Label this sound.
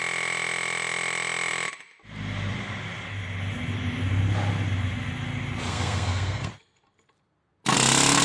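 air hammer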